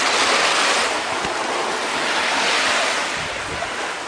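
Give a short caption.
Small sea waves washing onto a sandy shore.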